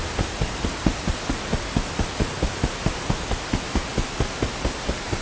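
Fingertips tapping the side of the ribcage under a raised arm through a cloth top: EFT tapping on the underarm point, a faint, even run of light taps about five a second.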